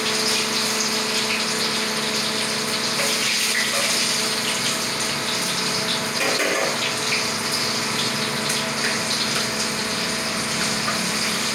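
Food frying in oil in a pan on a gas stove: a steady sizzling hiss with a low hum underneath, and a short clatter about six and a half seconds in.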